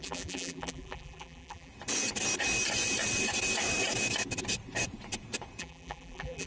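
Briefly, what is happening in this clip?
An 18-cavity rotary compression moulding machine for plastic caps running in production: a quick irregular run of sharp metallic clicks over a steady hum.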